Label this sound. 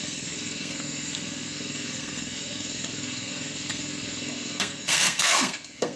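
impact wrench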